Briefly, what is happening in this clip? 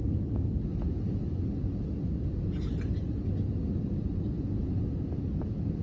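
Steady low rumble of an Airbus A319's engines and airflow, heard inside the passenger cabin, with a faint steady tone and a few light ticks.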